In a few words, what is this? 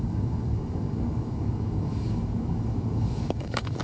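car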